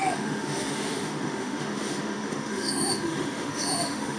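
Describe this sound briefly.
Maltese-cross dog whimpering in high thin whines.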